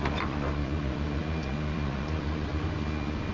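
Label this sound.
hammer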